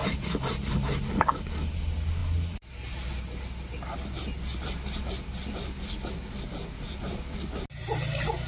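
Dried red chillies being ground on a flat stone slab with a stone roller (shil-nora): a rhythmic rasping scrape, about four strokes a second. About a second before the end it changes to a metal spatula scraping and stirring in a wok.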